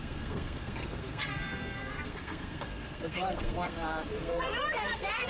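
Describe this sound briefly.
Voices talking in short bursts.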